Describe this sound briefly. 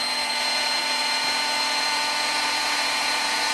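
Homemade CNC router milling a round pocket in wood. The router spindle runs with a steady high whine over a wash of cutting noise.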